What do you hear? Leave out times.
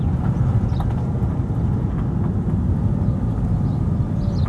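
Car engine idling with a steady low hum.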